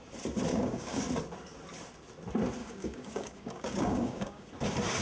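Empty cardboard boxes being handled and set down: irregular knocks, scrapes and rustles of cardboard, with a sharper knock about four seconds in.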